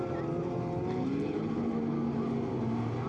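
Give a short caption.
Engines of several autocross race cars revving hard at once, their overlapping pitches rising and falling as the drivers accelerate and lift.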